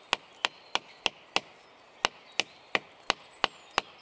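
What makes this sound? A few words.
wooden stick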